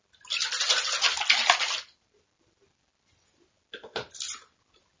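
A can of Minwax oak wood stain being shaken for a little under two seconds, the liquid sloshing inside. A few short clicks and rustles follow near the end.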